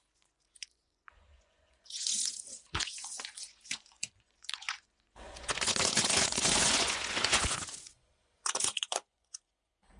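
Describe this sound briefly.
A car tyre crushing assorted objects one after another, among them a plastic cake container, a bundle of chalk sticks and a plastic puzzle cube.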